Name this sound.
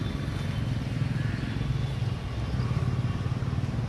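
outdoor ambience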